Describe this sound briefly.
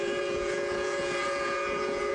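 Steam whistle of the train's K-28 locomotive 473, heard from the caboose at the rear.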